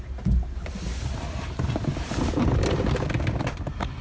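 Handling noise in a small aircraft cockpit: a knock about half a second in, then rustling with small clicks and creaks that builds toward the middle and fades.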